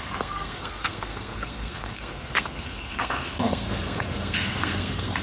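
Steady high-pitched insect chorus, with scattered soft footsteps on a brick path.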